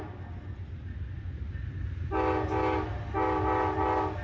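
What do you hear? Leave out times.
Amtrak GE P40DC locomotive's multi-chime air horn sounding a horn show: a long blast and a short one, another long blast and a short one.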